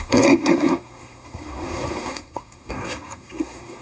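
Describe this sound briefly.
Scattered clicks, taps and knocks of handling out of sight.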